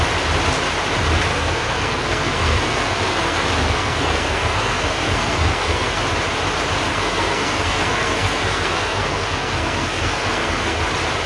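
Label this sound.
noise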